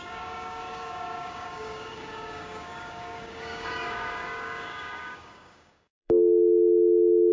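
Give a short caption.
Sound-sculpture collage: layered sustained tones over a hiss fade out.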